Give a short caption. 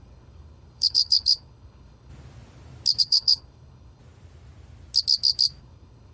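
알락귀뚜라미 cricket calling, recorded at 24 °C.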